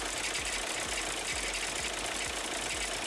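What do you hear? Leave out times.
2006 VW Jetta's 1.9 TDI diesel idling in park with a steady, rapid rattle from its failed dual mass flywheel between the engine and the DSG transmission.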